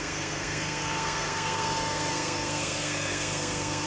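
A steady machine-like drone with a constant hum and a light hiss, picked up by a smartphone's microphone while filming.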